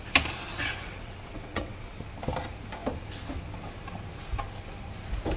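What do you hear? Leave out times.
Stuffed peppers and rice sizzling in their juices in a frying pan on a gas burner, with scattered clicks and knocks as the pan and the plate covering it are handled.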